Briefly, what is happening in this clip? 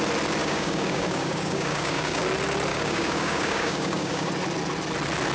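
IMT 549 DeLuxe tractor's diesel engine running as the tractor is driven and shifted through its gears, the engine note dropping and rising again at each shift.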